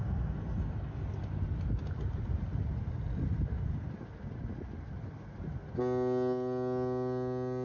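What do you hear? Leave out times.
Diesel tanker truck driving past close, its engine running.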